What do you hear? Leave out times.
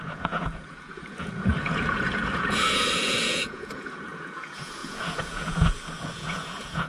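A scuba diver breathing through a regulator underwater. About six breath cycles, each a short sharp hiss of inhalation alternating with a longer low rumble of exhaled bubbles.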